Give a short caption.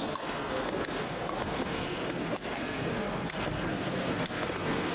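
Badminton rally.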